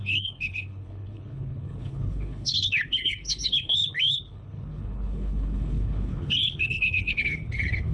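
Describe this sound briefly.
Orange-headed thrush singing.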